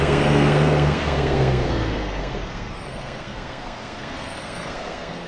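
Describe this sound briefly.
Street traffic.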